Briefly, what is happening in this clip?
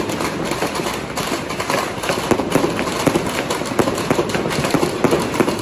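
Fireworks going off.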